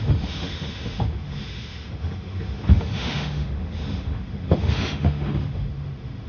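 Automatic car wash heard from inside the car: spray hissing against the windshield in a steady wash with a couple of louder bursts, and soft cloth brushes slapping and scrubbing over the glass with several thumps, the loudest about halfway through. A low machine hum runs under the second half.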